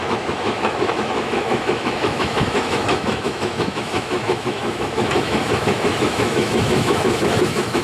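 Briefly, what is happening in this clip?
Steam locomotive approaching with a goods train, its exhaust beating regularly.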